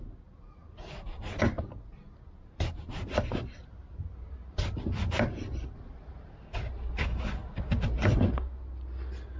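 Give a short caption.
Kitchen knife slicing an aubergine into thin rounds on a wooden chopping board.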